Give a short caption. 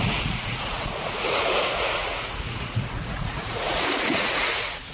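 Bow wave of a 115-foot classic wooden sailing yacht under sail.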